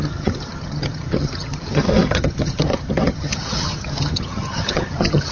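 Wind noise on an action camera's microphone out on the sea, with many small clicks and knocks of hands handling gear on a plastic sit-on-top kayak's deck.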